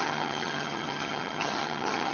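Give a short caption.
Light rail train running past along an underground station platform: a loud rumble of steel wheels on rail with a thin, steady wheel squeal and a few sharp wheel clicks.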